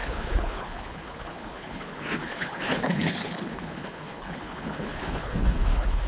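Wind buffeting the microphone over small waves lapping on the lakeshore, with a few faint handling clicks about halfway through.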